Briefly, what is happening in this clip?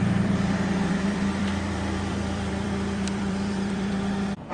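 Lowered Toyota Corolla's engine running steadily at low speed as the car rolls slowly down a driveway, the hum fading as it moves away.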